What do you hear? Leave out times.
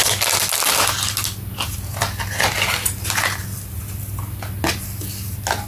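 Thin clear plastic packaging crinkling and rustling as a jewellery packet is snipped open with scissors and a pendant on a cord is pulled off its card, with scattered small clicks and handling noise.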